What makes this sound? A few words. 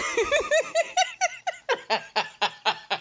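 laughter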